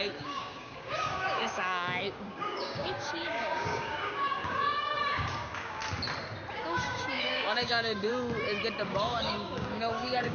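A basketball bouncing on a hardwood gym court, with voices from players and spectators calling out across a large gym.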